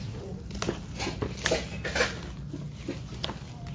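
Plastic parcel wrapping and packing tape crinkling and tearing as a parcel is pulled open, in irregular crackly bursts.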